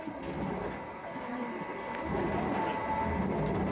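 Automatic rotating griddle machine baking matsugae mochi in hinged cast-iron molds: a steady hiss of dough cooking in the hot molds over a low mechanical rumble, with a faint steady whine coming in about halfway.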